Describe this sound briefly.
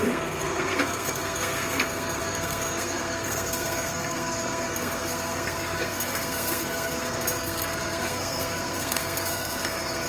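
Metal lathe drilling a bore in a spinning metal disc with a large twist drill: a steady machine whine with held high cutting tones.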